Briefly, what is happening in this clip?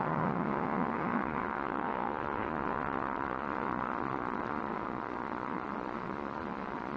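Street traffic: cars driving past one after another, each swelling and fading over a steady background rush.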